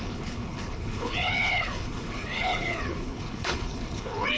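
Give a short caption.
Hungry house cats meowing for food and treats: six separate meows, one of them longer and drawn out.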